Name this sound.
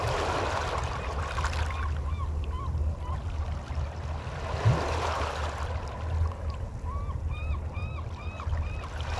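waves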